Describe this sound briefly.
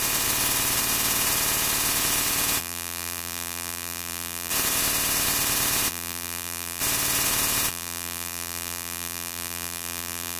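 Steady, loud static hiss, unchanging, with no distinct events.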